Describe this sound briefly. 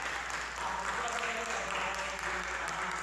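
Audience applauding, a dense run of hand claps with voices heard through it.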